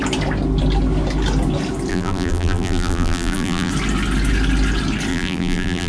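Used engine oil trickling and dripping from a removed diesel-generator oil filter into a plastic bucket as the filter is drained, over a steady low machinery hum.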